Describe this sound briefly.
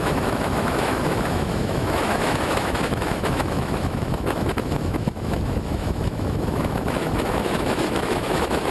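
Steady heavy wind rush on an onboard camera's microphone from an Opel Speedster driven at speed, with its engine and tyre noise blended in underneath.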